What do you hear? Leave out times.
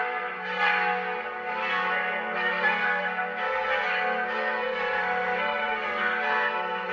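Eight swinging church bells ringing together, a peal tuned F-sharp, A, C-sharp, E, F-sharp, G-sharp, A and B. Their strikes overlap in a steady, unbroken ringing, with the two deepest bells humming underneath.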